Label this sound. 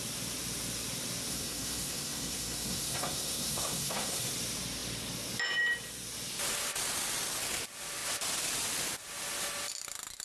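angle grinder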